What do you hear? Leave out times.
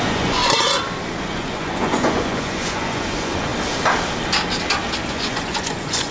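Utensils and containers clattering and knocking over a steady background noise.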